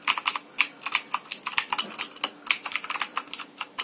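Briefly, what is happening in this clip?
Typing on a Motospeed CK61 60% mechanical keyboard with blue switches.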